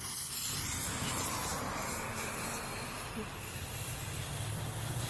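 Robot Attack ground firework fountain spraying sparks with a steady hiss that sets in just after the start.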